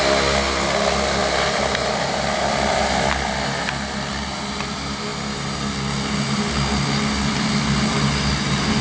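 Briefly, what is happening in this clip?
Large six-rotor agricultural spray drone with 75 cm propellers hovering, its rotors making a loud, steady buzzing drone. The pitch of the rotor tones shifts a couple of times as the motors adjust.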